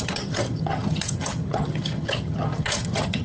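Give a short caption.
Clear slime mixed with eyeshadow being folded and pressed by hand, making a run of sharp, sticky clicks and pops.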